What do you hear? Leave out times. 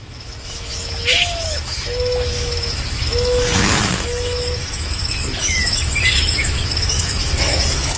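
Outdoor park ambience: a steady high insect buzz and scattered bird chirps over a low rumble, with a bird calling four short low notes, the first sliding up.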